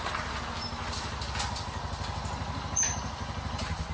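Small motor scooter engine idling with an even, fast putter as it pulls up and stops, cutting off near the end. A short sharp click about three seconds in.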